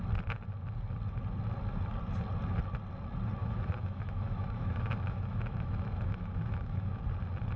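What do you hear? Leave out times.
Steady low rumble of wind buffeting and tyre and road noise from riding a bicycle, picked up through a GoPro Hero 4 Black's microphone, with a few light clicks.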